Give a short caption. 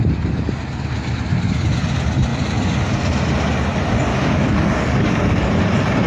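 Combine harvester running as it cuts wheat.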